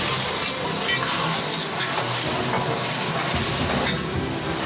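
Marinated squid sizzling in a hot metal wok, starting abruptly as it goes in, while a metal spoon stirs it with scattered scrapes and clinks against the pan.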